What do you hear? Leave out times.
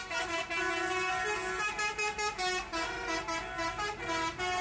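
Coach buses in a convoy sounding their horns. Under a low engine rumble there are two short horn blasts.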